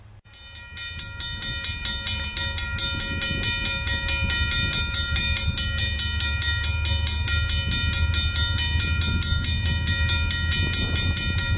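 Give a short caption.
Freight train approaching from a distance behind two GE diesel locomotives, a Dash 8-40C and a Dash 9-40CW.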